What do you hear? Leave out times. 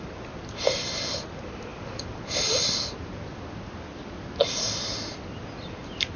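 Roasted eggs being peeled by hand: the shell crackles in short bursts with small sharp clicks between, alongside chewing.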